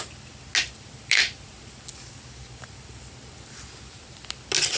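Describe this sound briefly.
Sharp plastic clicks from plastic lipstick tubes being handled and their caps pulled off.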